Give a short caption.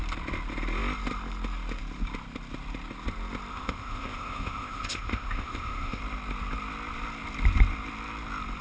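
Dirt bike engine running along a trail, its pitch slowly rising and falling with the throttle, over low wind rumble on a helmet camera.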